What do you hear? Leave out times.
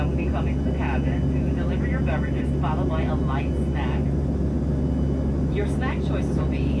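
Steady cabin drone of an Embraer ERJ-135's rear-mounted Rolls-Royce AE 3007 turbofans at climb power, heard inside the cabin, with a low hum under it. Indistinct voices of people talking sit over the drone throughout.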